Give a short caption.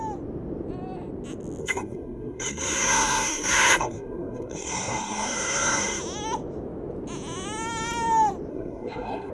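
A baby crying.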